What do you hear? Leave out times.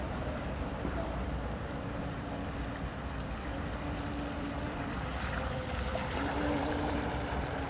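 Small RC hydrofoil boat's electric outrunner motor running steadily on a 2S LiPo, a low hum whose pitch shifts slightly with the throttle, over a steady hiss of water and wind.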